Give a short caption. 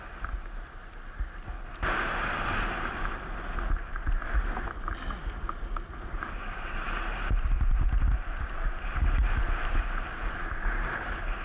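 Mountain bike ride picked up by a GoPro Hero 3: steady tyre rolling and wind noise on gravel, with scattered rattles and clicks.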